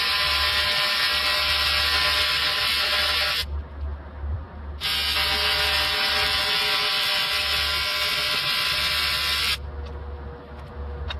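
AC TIG welding arc on aluminum, a steady buzz, from an ARCCAPTAIN TIG 200P. It cuts off about 3.5 s in, strikes again a second and a half later and stops about 9.5 s in, followed by a few light clicks.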